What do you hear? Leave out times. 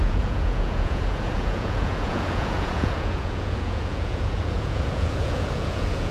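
Waves surging and breaking over a rock shelf.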